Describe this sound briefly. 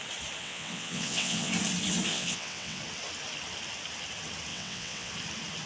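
Squid simmering in a wok in its own bubbling liquid, with a steady sizzling hiss.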